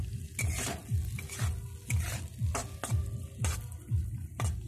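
Steel spatula scraping and stirring thick cashew-and-tomato masala paste around a metal kadhai, about two strokes a second, while the paste fries with a light sizzle.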